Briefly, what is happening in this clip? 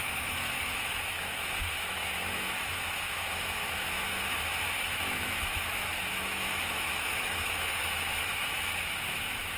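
Off-road dirt bike engine revving up and down through the throttle as it rides a dirt trail, with steady wind rush over the helmet-mounted microphone.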